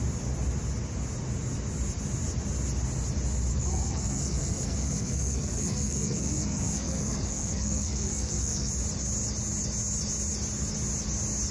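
Outdoor ambience: a steady low rumble with insects chirping high and evenly, about two pulses a second.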